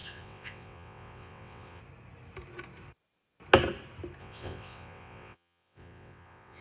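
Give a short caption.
Liquid poured into a glass tumbler, with short high chirps and splashes.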